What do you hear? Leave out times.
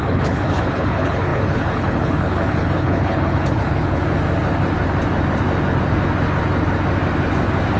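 Scania 4-series V8 diesel truck engine heard from inside the cab, very loud.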